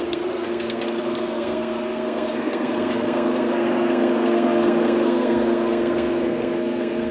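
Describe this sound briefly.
A sound-fitted model Deltic diesel locomotive's speaker plays an engine drone, a steady hum of several tones.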